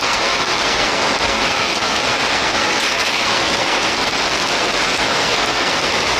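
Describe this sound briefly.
Heavy rain falling in a cloudburst, a steady hiss of rain on surfaces, with a few faint short high-pitched tones now and then.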